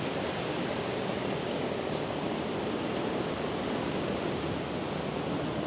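Ocean surf washing on the shore, a steady even rush.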